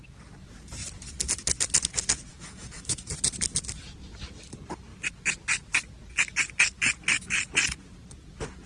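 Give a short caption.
Scissors snipping through long hair: faint, crisp snips in quick runs with short pauses between.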